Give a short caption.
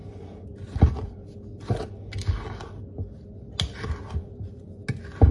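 Wooden spoon stirring dry flour, sugar and sesame seed mix in a large bowl: irregular scraping strokes through the powder, with occasional light knocks of the spoon against the bowl.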